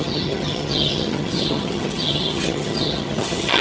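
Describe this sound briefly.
Cow-barn sounds: a low steady hum with scattered knocks and clanks.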